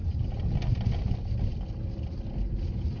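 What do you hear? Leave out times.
Car engine and tyre rumble of a moving vehicle, heard from inside the cabin. It is a steady low drone with a faint engine hum and small rises and falls in loudness.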